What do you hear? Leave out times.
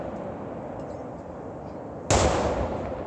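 Aerial firework shells bursting.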